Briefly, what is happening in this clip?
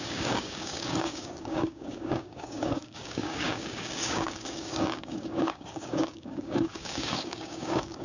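Crunchy bites into mouthfuls of crushed, powdery ice: crisp crunches in quick succession over a steady low hum.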